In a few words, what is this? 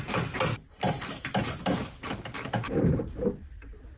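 wiring harness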